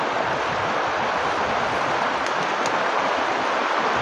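Steady rushing of flowing stream water, an even hiss with no change in level.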